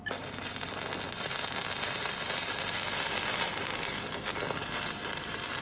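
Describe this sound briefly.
Stick (manual arc) welding on steel.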